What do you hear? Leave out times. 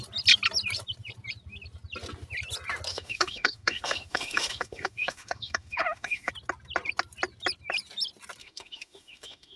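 Young francolin (teetar) chicks give short chirps and clucking calls while pecking at crumbly feed, with rapid tapping clicks of beaks on the feed and tub.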